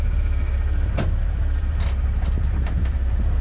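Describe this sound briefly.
Off-road vehicle's engine running at low speed as it crawls over slickrock, heard as a heavy steady low rumble with scattered sharp clicks.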